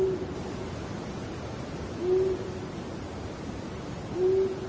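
Long-eared owl calling: three single, low 'whoo' hoots spaced about two seconds apart, over a steady background hiss.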